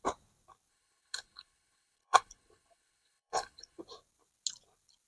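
Eating sounds from a bowl of chicken rice porridge: a spoon tapping and scraping a takeaway container, with chewing mouth sounds. About seven short, quiet clicks spread out, the loudest near the middle.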